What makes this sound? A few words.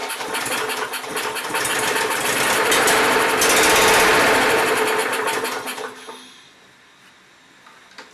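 lawn mower engine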